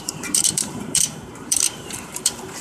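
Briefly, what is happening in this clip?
Irregular clicks and clacks of hand tools and metal and plastic parts being handled at the engine's crankshaft position sensor during its removal.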